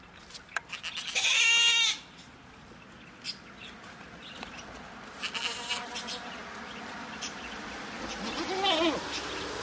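Goats bleating three times: a loud, high, wavering bleat about a second in, a fainter one around the middle, and a lower bleat that rises and falls near the end. A few short clicks come just before the first bleat.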